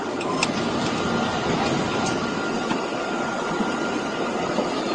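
Heavy rain pouring down, a steady hiss with a few faint ticks.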